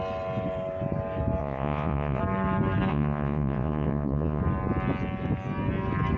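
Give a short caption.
Radio-controlled model airplane's motor and propeller droning with a steady whine that slowly drops in pitch as the plane climbs away.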